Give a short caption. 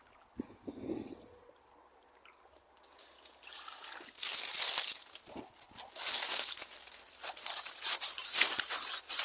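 Insects buzzing in a steady high-pitched drone, with a few soft knocks from handling the fishing tackle.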